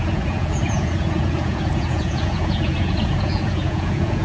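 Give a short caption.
Steady low outdoor rumble.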